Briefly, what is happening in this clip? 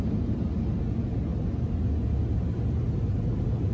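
Steady, loud roar of automatic tunnel car wash machinery heard from inside the car's cabin.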